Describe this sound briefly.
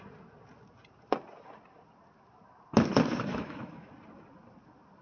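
Aerial firework shells bursting.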